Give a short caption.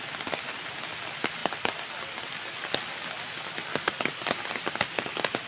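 Heavy monsoon rain falling steadily.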